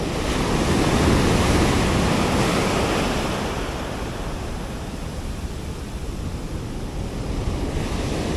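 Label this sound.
ocean surf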